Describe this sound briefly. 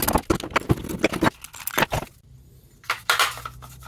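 Hands handling parts on a workbench: a run of quick clicks and knocks from the plastic-cased high-voltage contactors being picked up and fitted together.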